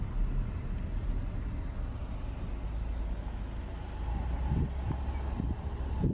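Steady low rumble of a car rolling slowly down a brick-paved street, heard from inside the car, with a few low thumps in the last two seconds.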